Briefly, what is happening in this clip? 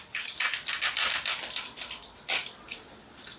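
A hand cutter snipping through a bicycle tyre's rubber casing: a quick, uneven run of short crunching clicks.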